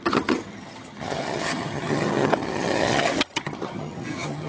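Skateboard wheels rolling on concrete, building in speed. A few sharp clacks come about three and a half seconds in, then the board scrapes along a box ledge and ends with a sharp clack.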